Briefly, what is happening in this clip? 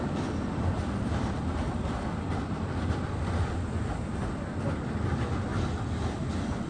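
Škoda 15T ForCity articulated tram passing close by.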